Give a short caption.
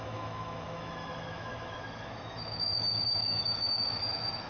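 Steady low hum of a stopped electric train.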